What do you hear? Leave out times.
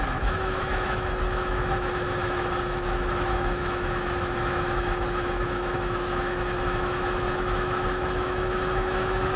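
Kawasaki Z800 motorcycle's inline-four engine running steadily at cruising speed, under a constant rush of wind noise. The engine note drifts slowly in pitch and breaks off briefly.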